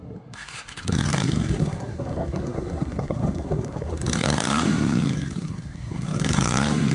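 2007 Honda Shadow Spirit 750's liquid-cooled V-twin with a Vance and Hines exhaust, started about half a second in. It catches and runs, then is revved twice, the pitch rising and falling each time.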